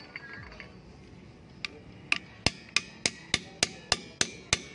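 Locking pliers used as a hammer, tapping on a steel socket that serves as a driver for a motorcycle front fork oil seal. About eleven sharp metal knocks at an even pace, roughly three a second, starting about two seconds in.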